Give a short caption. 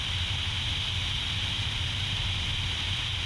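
Motorcycle under way at a steady cruise: wind rushing over the camera mixed with the engine and road noise, steady throughout.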